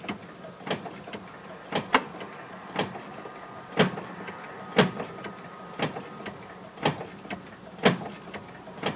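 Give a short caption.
Clicks and knocks from a DSM's clutch slave cylinder pushrod and release fork as the clutch pedal is worked.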